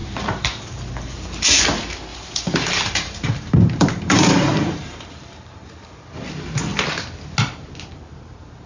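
An interior door being handled: knob and latch clicks and the door knocking, with a few shorter knocks and rustles in between.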